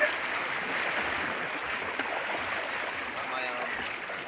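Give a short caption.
Water churning and splashing around a double sea kayak as it paddles away through rough white water: a steady rushing noise that slowly fades.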